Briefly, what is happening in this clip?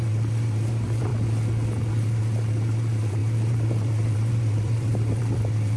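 A boat's outboard motor running steadily under way, a loud, constant low drone.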